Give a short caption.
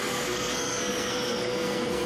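Angle grinder with a small dry diamond core bit running and grinding a hole through a thin porcelain tile slab, a steady motor whine over a gritty hiss.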